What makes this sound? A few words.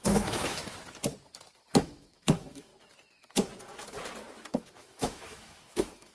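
building work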